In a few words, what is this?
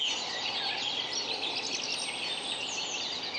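birds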